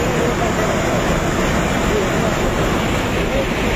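Flash-flood torrent of muddy water after a cloudburst, rushing in a loud, steady roar, with voices faintly heard over it.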